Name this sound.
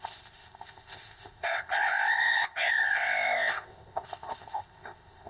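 rooster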